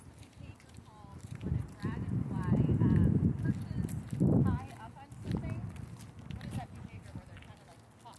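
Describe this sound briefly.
Footsteps on asphalt and muffled voices.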